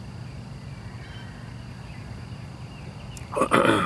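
A man clears his throat loudly near the end, over a steady high-pitched insect drone and low outdoor background noise.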